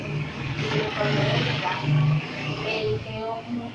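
A motor vehicle passing, its noise swelling to its loudest about two seconds in and then fading.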